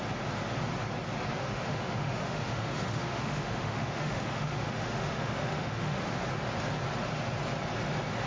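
Steady roar of a glassblowing workshop's gas-fired glory hole and furnaces, with a few faint clicks over it.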